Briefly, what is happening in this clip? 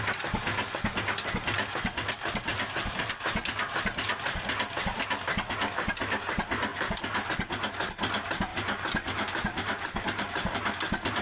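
Belt-driven band saw at a sawmill running through timber, a steady hiss over the drone of its belts and line shaft, powered by a single-cylinder horizontal stationary diesel engine of the Ruston Hornsby type.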